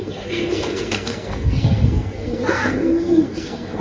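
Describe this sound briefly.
Feral pigeons cooing, a string of low, repeated coos.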